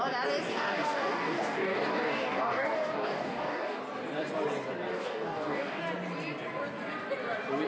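Indistinct chatter of several people talking at once, with no single voice clear.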